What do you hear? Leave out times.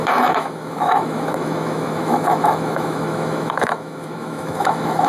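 Clear plastic tub being handled: scattered short clicks, taps and brief scrapes of plastic, a few at a time.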